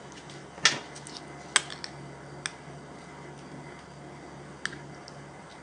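Handling a crisp fried pork rind (chicharrón) and a metal spoon scooping salsa from a ceramic ramekin gives two sharp crackles about a second apart, then a couple of fainter clicks.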